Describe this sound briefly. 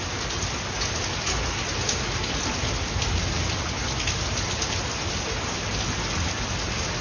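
Steady rain falling: an even hiss dotted with many fine drop ticks, with a low rumble underneath.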